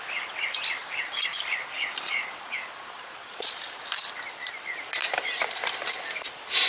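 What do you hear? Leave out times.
Sharp metallic clicks and taps now and then as a brake hard line is worked in a hand tube bender and handled.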